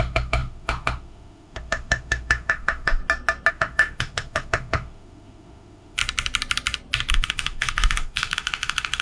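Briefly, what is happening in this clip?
Fast typing on a Keychron Q3 mechanical keyboard with Gateron G Pro Brown tactile switches, a rapid run of keystroke clacks.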